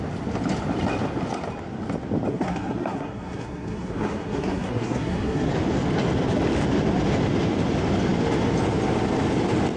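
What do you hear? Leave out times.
Tatra trams rolling past on street track, wheels rumbling and clattering over the rails.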